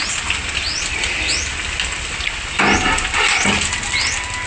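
Hash browns and fried eggs sizzling softly in a pan, with a metal spatula scraping and knocking against the pan a few times about three seconds in. Short high rising chirps repeat about twice a second in the background.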